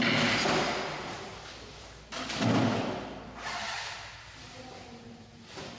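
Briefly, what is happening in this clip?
Scrapes, knocks and rustles of a person moving about: headphones coming off, a plastic chair shifting on a tiled floor as he stands, and a track jacket being pulled off.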